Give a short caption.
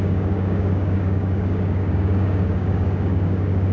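Cabin sound of a Saab 2000 turboprop airliner in flight: the steady drone of its two Rolls-Royce AE 2100 turboprop engines and propellers, a deep even hum over a constant rush of noise.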